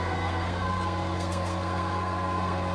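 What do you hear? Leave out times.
Oliver 77 tractor's six-cylinder engine running at a steady, even speed under the load of pulling a plow.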